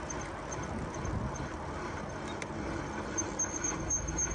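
Wind rumbling on the microphone of a camera riding on a moving bicycle, a steady rushing noise with heavy low buffeting. A fast, high, even ticking comes in about three and a half seconds in.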